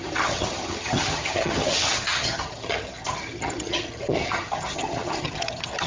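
A Rottweiler eating from a stainless steel bowl on the floor: irregular chewing and mouthing of the food, with short knocks as its muzzle works in the metal bowl.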